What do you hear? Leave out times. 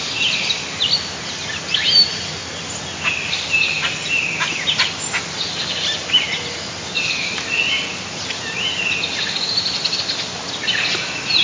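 Birds singing.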